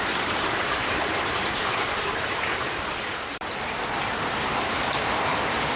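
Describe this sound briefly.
Steady rain falling on the roofs and wet street of an old wooden post town.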